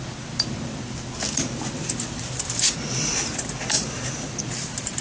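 A few light, sharp metal clicks and handling noises from a Springfield 1911 pistol being worked by hand as its slide is pushed back during field stripping. The loudest click comes about three and a half seconds in.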